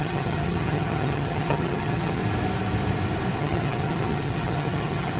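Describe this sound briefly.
Steady mechanical hum with several even tones, with a few faint clicks of a silicone spatula against a glass baking dish as cream is spread.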